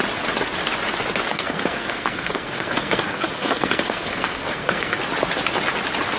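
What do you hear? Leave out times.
Steady rain pattering, with many small drops ticking sharply.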